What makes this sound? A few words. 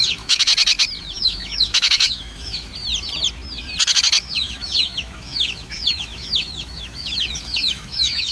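bird chicks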